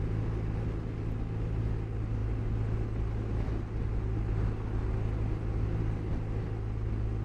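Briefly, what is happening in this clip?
BMW R1250RT motorcycle at a steady cruise, its 1250 cc boxer-twin engine droning evenly under wind rush on a helmet-mounted camera.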